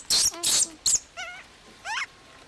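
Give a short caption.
A baby macaque screaming sharply in short, piercing cries.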